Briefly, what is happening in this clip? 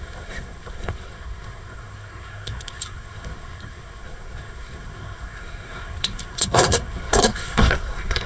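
Handling noise from cable work: scattered clicks, taps and light rattles as a heavy battery cable, ring lugs, a fuse holder and hand tools such as cutters are picked up, worked and set down.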